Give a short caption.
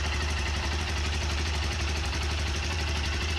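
Yamaha MT-03's water-cooled four-stroke single-cylinder engine idling steadily.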